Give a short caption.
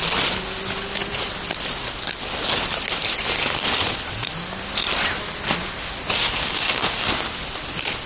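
Leafy greens being pulled from the soil and worked with a small hand hoe: leaves rustling, roots tearing and dirt being knocked off, in short crackly bursts and clicks.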